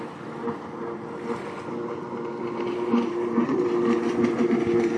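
Personal watercraft (jet ski) engine running at speed, a steady drone that grows louder as the craft approaches.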